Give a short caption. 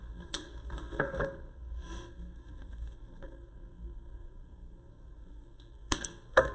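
A few short, sharp clicks and light rustling from handling artificial flower stems and leaves, over a steady low hum.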